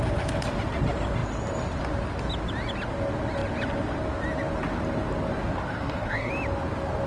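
Birds chirping outdoors: short rising calls, scattered and more frequent in the second half, over a steady background noise with a low, even hum.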